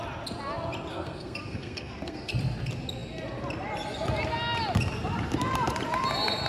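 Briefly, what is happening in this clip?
Basketball bouncing on a hard court amid indistinct voices of players and spectators, echoing in a large hall.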